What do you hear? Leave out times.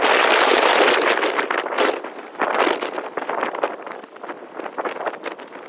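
Hand work on a welded-wire animal-proof fence.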